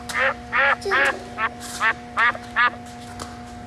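A white domestic duck quacking in a quick run of about eight quacks, which stop about three seconds in.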